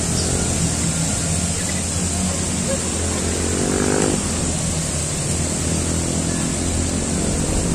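Steady low drone of a distant engine, with a fainter pitched hum that comes in about halfway through and again near the end.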